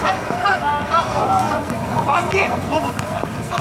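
Scattered shouts from players and onlookers across an open football pitch, several voices calling at once, with a couple of sharp knocks in the second half.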